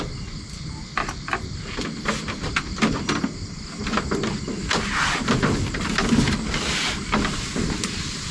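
Night insects and crickets chirping, with scattered light clicks and knocks throughout, the sharpest about five seconds in.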